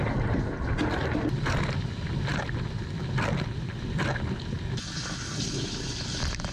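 Inside a running dishwasher: water spray splashing and drumming, with surges about once a second over a steady low rumble from the wash cycle. About four and a half seconds in, a steadier, higher hiss of spray joins.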